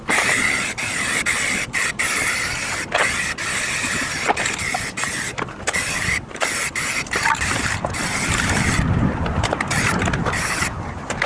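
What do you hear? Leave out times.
Spray paint hissing from a nozzle in repeated long bursts, stopping and restarting with many short breaks, as a metal mower deck is coated.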